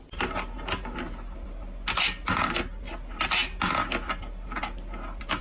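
Irregular metallic clicks and rattles from a wood-and-wire desk toy as a cat paws at its cup and track.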